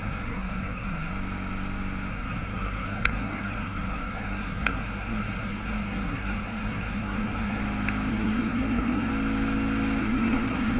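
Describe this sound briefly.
ATV engine running under way on a gravel road.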